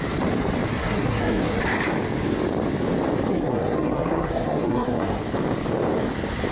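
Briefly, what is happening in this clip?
Steady loud rush of a fast-flowing flooded river.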